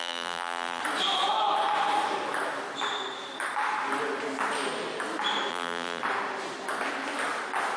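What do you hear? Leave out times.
Table tennis rallies: the celluloid ball clicks off the rubber-faced bats and the table in quick back-and-forth exchanges, each hit with a short high ping, with short breaks between points. Voices murmur in the background.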